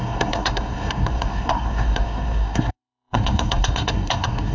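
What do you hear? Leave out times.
Clusters of small, sharp clicks and rattles from a compact automatic folding umbrella being handled: its plastic handle and push-button and its folded metal ribs.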